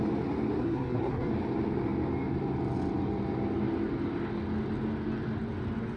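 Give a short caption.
Several dirt-track stock cars racing around an oval. Their engines run hard together, the pitch rising and falling as the cars accelerate down the straights and ease into the turns.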